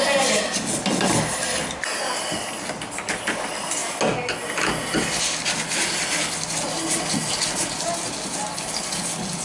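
Screwdriver clicking and scraping against the metal trim and stem of a single-handle tub/shower valve as its handle is unscrewed and taken off. Scattered sharp metallic clicks, with louder ones about one and a half and four seconds in, then quieter scraping.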